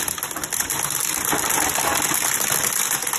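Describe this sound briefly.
Hand-cranked corn sheller being turned as an ear of corn is fed through it, the kernels stripped off the cob with a rapid, dense clatter.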